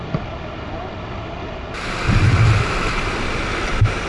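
Rushing whitewater, faint for the first two seconds, then louder and closer after a sudden change about halfway, with a few low thumps.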